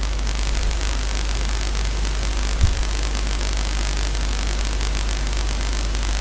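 Steady hiss and low electrical hum from an open microphone's noise floor, with one brief low thump about two and a half seconds in.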